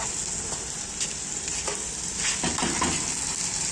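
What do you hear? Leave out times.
Pork chops and onion frying in a pan, a steady sizzle.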